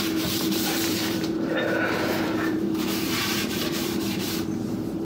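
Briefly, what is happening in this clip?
Paper towels wiping around the inside of a cast iron skillet: a dry, scratchy rubbing in spells of strokes that come and go, over a steady low hum.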